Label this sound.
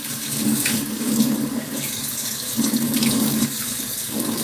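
faucet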